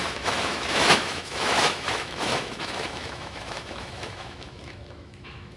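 Loose bonsai soil being poured and pushed in by hand around the trees' roots: about four short gritty bursts in the first three seconds, then fainter handling.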